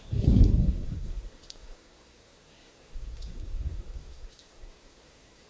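Computer mouse clicks, about five of them spaced a second or so apart, as menus are opened. Two louder, low, dull rumbles of about a second each come near the start and about two and a half seconds in.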